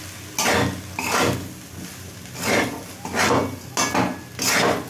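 Spatula scraping and tossing pasta around a metal kadai: about seven short scraping strokes against the pan.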